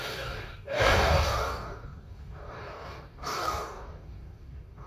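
A person breathing heavily close to the microphone, a breath every second or two with the strongest about a second in, over a faint low rumble from the 1979 Chrysler New Yorker's engine idling just after it has started.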